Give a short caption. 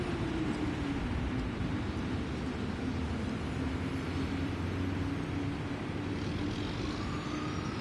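A steady motor drone whose pitch sags slightly and slowly rises again, over a constant rough noise.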